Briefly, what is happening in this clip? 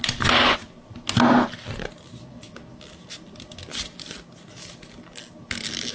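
A sheet of origami paper being folded and creased by hand: irregular crackling and swishing as it is bent, slid and pressed flat, with a few louder sharp creasing strokes.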